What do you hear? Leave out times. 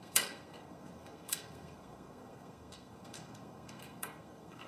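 Sharp metallic clicks and taps as a cloth-braided wiring harness is pressed into metal retaining clips on a 1943 Willys MB's sheet-metal body.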